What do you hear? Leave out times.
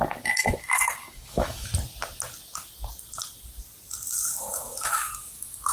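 Close-miked mouth sounds of chewing dense, sticky honey-fried yakgwa, with wet smacks and soft clicks.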